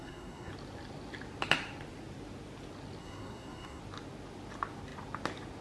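Shetland sheepdog puppy eating from a bowl: quiet chewing with a few scattered crunches and clicks, the loudest about a second in.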